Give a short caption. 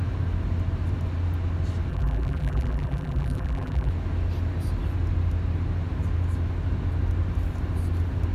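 Steady low road rumble of a car driving, heard from inside the cabin: tyre and engine noise on a wet road, even throughout.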